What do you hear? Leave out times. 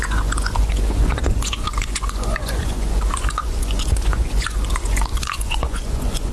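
Continuous close-up crunching and chewing sounds, made of dense irregular crackles and clicks over a steady low hum.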